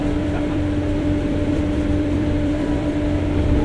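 Steady hum of the onboard generator set in a former 203-series passenger car (KuHa 202-3), heard from inside the car: one constant mid-pitched whine over a low rumble.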